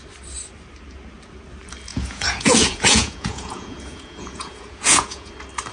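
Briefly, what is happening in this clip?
Shiba Inu sneezing.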